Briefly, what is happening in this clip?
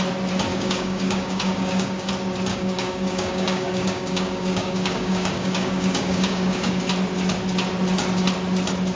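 Automatic vertical pouch-packing machine running: a steady electric hum under a fast, even clatter of its mechanism.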